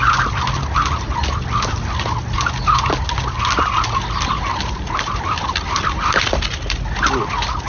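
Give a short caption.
Thin cable jump rope whirring through the air in repeated side swings and crossovers, a rhythmic pulsing whir, with a few sharp clicks of the rope.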